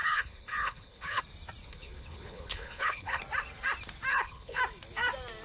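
An animal calling repeatedly: short pitched notes that rise and fall, several a second in uneven bursts, over a low steady rumble.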